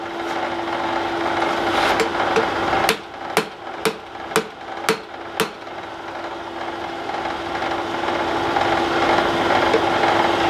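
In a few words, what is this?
hammer and anvil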